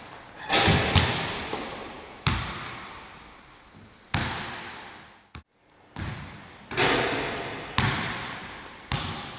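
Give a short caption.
A basketball bouncing hard on a wooden court floor in a large echoing hall, in irregular runs of dribbles with each bounce ringing out, and a few short high squeaks of shoes on the floor.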